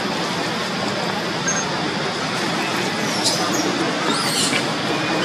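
Steady outdoor background hiss, with a few short, high-pitched animal squeaks that sweep up and down in pitch in the second half, the sharpest near the end.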